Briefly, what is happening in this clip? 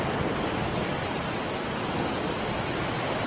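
Heavy surf breaking on a rocky shore, the waves washing over a rock ledge into a tide pool: a steady rush of water that swells and eases slightly.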